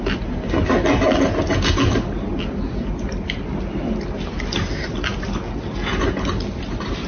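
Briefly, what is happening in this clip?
Table knife sawing back and forth through the crisp crackling of a roast pork knuckle, a rasping scrape in short bouts.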